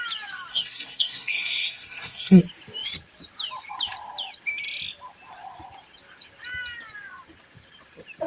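A lioness gives a low contact call about two and a half seconds in, with shorter calls near the end as she calls for her cubs. Birds chirp and sing throughout in the background.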